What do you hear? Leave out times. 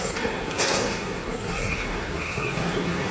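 A motorcycle fender eliminator bracket and its wiring handled by hand.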